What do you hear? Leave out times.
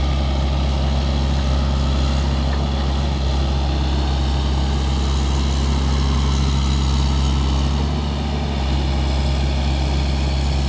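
SANY SY75C excavator's diesel engine running steadily, a constant low drone that holds even throughout, with a couple of faint clicks.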